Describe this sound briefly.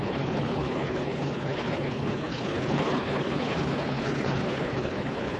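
Jeep Wrangler TJ engine running steadily at a constant low pitch as it drives a rough off-road trail, with a few short clicks and knocks over the engine noise.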